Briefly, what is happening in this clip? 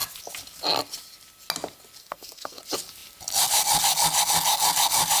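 Hand abrasion of the rusty steel on an old switchblade knife: fast, even back-and-forth scraping strokes, kept up for long stretches.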